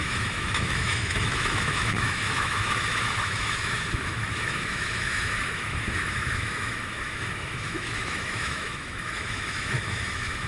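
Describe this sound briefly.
Water rushing and splashing along a Dagger Alchemy sea kayak's hull and paddle blade as it is paddled through small waves. It makes a steady hiss with a low rumble underneath.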